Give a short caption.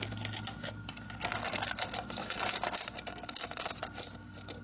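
Clicks and clacks of tiny Micro Machines toy cars and hard plastic playset parts being handled: cars set down and pushed through the garage bays, and a plastic door flap and lift snapping into place, many small knocks in irregular succession.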